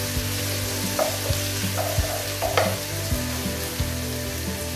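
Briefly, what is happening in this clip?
Chopped onions frying in oil in a pot, sizzling steadily while a wooden spoon stirs them, with a few knocks of the spoon against the pot.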